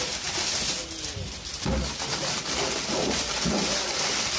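Aluminium foil being handled and wrapped around food, rustling and crinkling in short bursts, with one sharp knock just under two seconds in.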